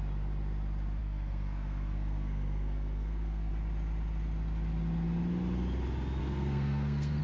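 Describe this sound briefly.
Semi truck's diesel engine heard from inside the cab, pulling away and working up through the gears.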